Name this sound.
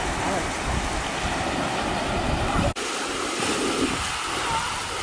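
wind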